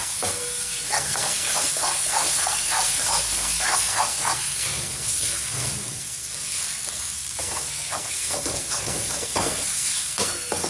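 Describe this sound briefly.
Onion and tomato base sizzling in oil in a kadhai, with a spoon knocking and scraping against the pan as it is stirred.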